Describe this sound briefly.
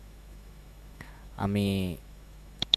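Two sharp computer mouse-button clicks in quick succession, like a double-click, over a low steady hum.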